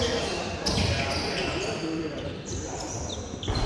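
Basketball game in a gym: a basketball bouncing on the hardwood court, with a few sharp thuds, and players' voices, all echoing in the large hall.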